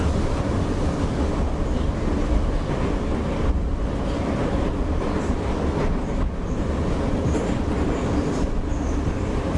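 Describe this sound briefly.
Metro car (81-717/714 series) running at speed through the tunnel, heard from inside the carriage: a loud steady rumble with wheel clatter.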